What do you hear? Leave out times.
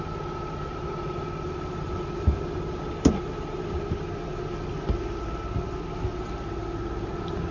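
A boat's engine running steadily, heard on board: a low rumble under a constant hum with a thin high whine.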